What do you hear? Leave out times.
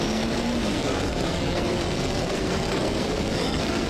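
Honda CBR900RR's inline-four engine heard under wind rush on a helmet camera.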